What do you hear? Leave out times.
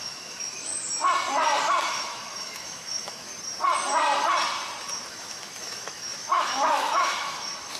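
Rhinoceros hornbill calling.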